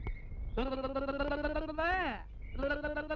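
A person's voice calling out in long, drawn-out cries, twice. Each cry is held at one pitch and ends with a quick rise and fall.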